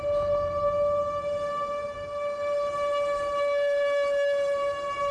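Outdoor tornado warning siren sounding a steady single-pitched wail, signalling a tornado warning for the approaching supercell.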